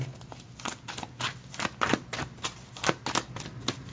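A deck of tarot cards being shuffled by hand: a run of soft, irregular card slaps and flicks, about four or five a second.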